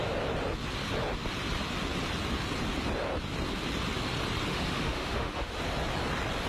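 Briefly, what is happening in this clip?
Loud, steady rush of wind over the camera's microphone during a high-speed wingsuit flight.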